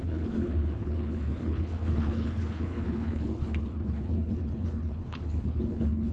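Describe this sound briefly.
Bicycle rolling over pavement.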